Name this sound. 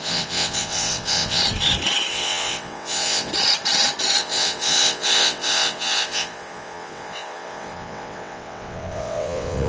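wood lathe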